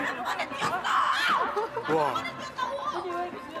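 Several people's voices chattering over one another, with a louder outburst a little over a second in.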